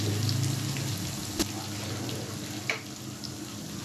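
Tomato, green chilli and ginger paste sizzling in hot oil in a frying pan as a little water is poured in from a mixer jar, with a light knock about one and a half seconds in.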